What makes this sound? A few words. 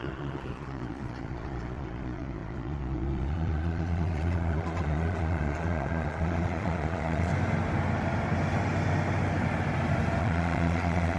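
wheel loader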